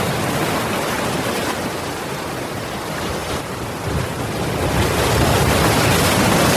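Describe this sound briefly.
Ocean waves breaking against a seawall and washing back, the surf rising and falling in three big surges.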